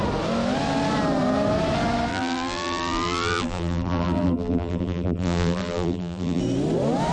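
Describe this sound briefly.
Geprc Mark 5 FPV quadcopter's motors and propellers whining, the pitch rising and falling with the throttle.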